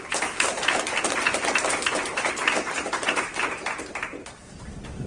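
Audience applauding: many hands clapping for about four seconds, then dying away.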